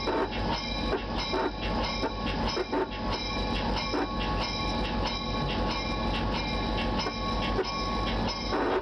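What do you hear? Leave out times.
A moving train heard from inside a locomotive cab: loud, continuous rumbling running noise with steady tones over it and scattered short knocks from the wheels on the rails as it crosses a trestle and rolls on down the track.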